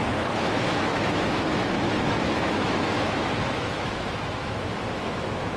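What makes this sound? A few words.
foghorn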